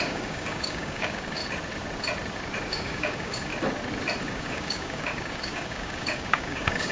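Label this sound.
clock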